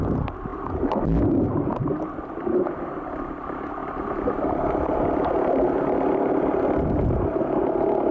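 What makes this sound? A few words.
underwater ambience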